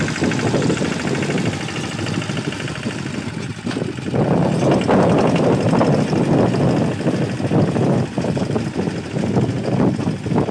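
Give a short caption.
Engine of a wheat reaper-binder running as it cuts and ties the crop, its loudness rising and falling unevenly.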